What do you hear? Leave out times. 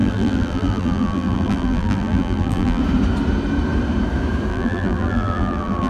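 A double-deck CityElefant electric train running past on the station tracks, with a steady low rumble of wheels and running gear.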